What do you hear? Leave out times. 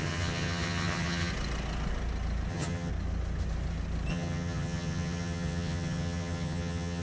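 Farm tractor's diesel engine running steadily.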